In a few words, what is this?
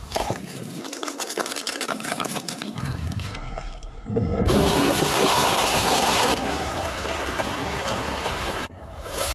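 water pouring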